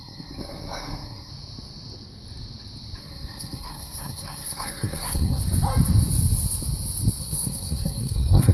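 Border collie barking: two quick barks about a second in and another near the end. A low rumbling noise comes in on the microphone from about halfway through.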